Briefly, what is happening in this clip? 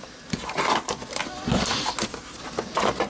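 Hand-handling noise of rotary hammer housing parts being fitted together: scattered clicks, taps and rubbing of the cover against the body.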